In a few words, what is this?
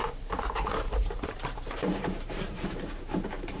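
card pack wrapper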